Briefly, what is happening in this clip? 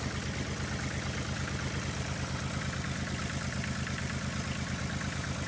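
Volvo Penta D1-20F three-cylinder marine diesel started from a remote start button.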